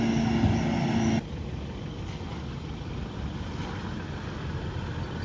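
Vehicle engine held at high revs under load while a stuck pickup is pulled out on a tow strap, cut off abruptly about a second in. Then a quieter, steady engine rumble of a Toyota Land Cruiser driving slowly over muddy ground.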